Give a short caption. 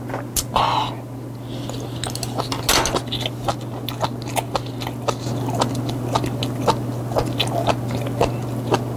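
Close-miked chewing of roe-stuffed squid (komochi yariika).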